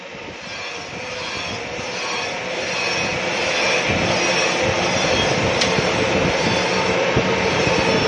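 Crankshaft grinding machine's abrasive wheel grinding a steel crankshaft journal: a steady grinding hiss over a faint machine hum, building up over the first few seconds and then holding steady.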